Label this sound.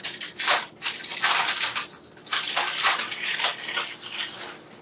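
cheese container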